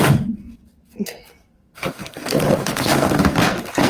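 Cardboard box being torn open by hand: a short rip at the start, then a longer stretch of ripping and crinkling from about two seconds in.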